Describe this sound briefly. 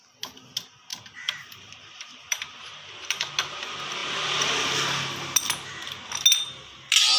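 Metal clinks and taps of a box spanner on the oil drain nut under a Vespa SXL's engine.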